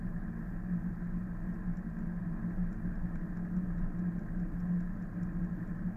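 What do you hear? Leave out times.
Steady, muffled rolling rumble of an e-bike in motion, heard from a camera on the bike: wind and tyre noise with a constant low hum under it.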